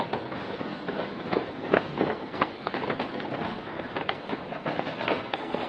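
Footsteps of a pack of marathon runners: many irregular shoe slaps on the running surface over a steady rustling hiss.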